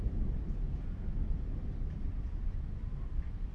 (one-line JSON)
{"title": "Park De Horst Den Haag, Nederland - Thunderstorms at night", "date": "2020-06-12 01:41:00", "description": "Recorded with a Philips Voice Tracker VT7500\nTotlal lenght has been shortened to just under 3 minutes.", "latitude": "52.09", "longitude": "4.36", "altitude": "2", "timezone": "Europe/Amsterdam"}